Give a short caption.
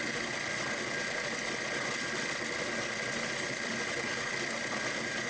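Milling machine with an end mill cutting into an aluminum AR-15 lower receiver, running steadily with a constant high whine.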